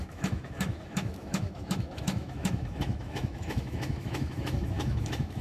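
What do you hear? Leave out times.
A small motorcycle engine idling, with irregular clicks over a steady low running sound.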